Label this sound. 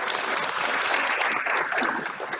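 applause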